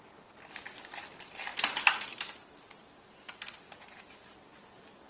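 Crinkling and rustling of a cut plastic bottle being handled and pressed into place around a plant stem, with a few light clicks about three seconds in.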